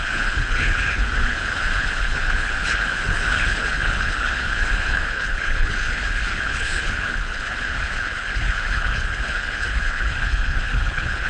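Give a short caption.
Wind and rushing water on a Dragonfly trimaran sailing fast in strong wind: a steady hiss of water and spray, with low wind rumble buffeting the microphone and occasional splashes.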